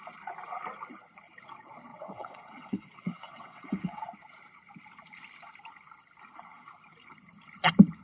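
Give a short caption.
Muffled underwater sound heard through a camera's waterproof dive housing: water sloshing and bubbling, with irregular low thuds and a few sharp knocks.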